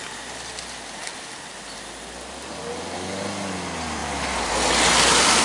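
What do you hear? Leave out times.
A pack of racing bicycles whirs past with a rush of tyre noise.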